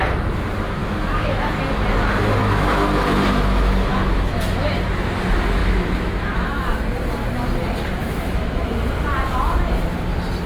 Ln., Sec., Mingzhi Rd., Taishan Dist. - Walking in the alley
alley, Traditional market, Traffic sound
Taishan District, 明志路三段182巷34號